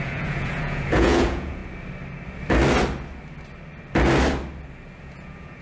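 Warning fire from a ship's deck gun: three short bursts about a second and a half apart, each cutting off quickly.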